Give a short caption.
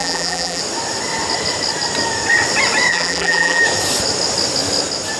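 Insects buzzing steadily in a fast, even pulse.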